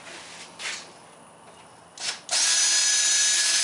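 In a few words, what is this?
drill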